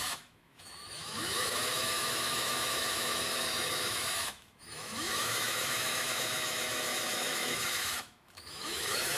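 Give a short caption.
Power drill drilling pilot holes for a bracket.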